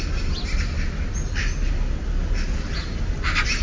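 Small birds chirping, short calls repeated every half second or so, over a low steady rumble.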